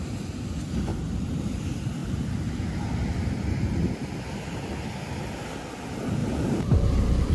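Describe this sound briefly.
Ocean surf breaking and washing up the beach, with wind buffeting the microphone.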